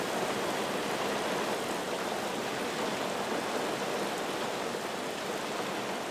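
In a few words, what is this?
rain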